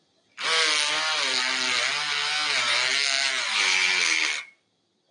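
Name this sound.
bone saw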